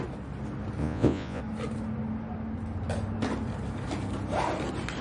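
Cardboard shipping box being opened and handled: scattered knocks, scrapes and rustles of the flaps and packaging as it is pulled open.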